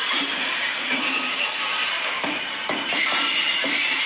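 Steel wheels of loaded HXA coal hopper wagons squealing on the rails as the train rolls past, a steady high-pitched whistling. It eases off about two and a half seconds in, with a few sharp clicks, and comes back stronger a moment later.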